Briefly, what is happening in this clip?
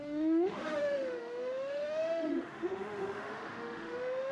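Porsche Carrera GT's 5.7-litre V10 engine, first running steadily at low revs.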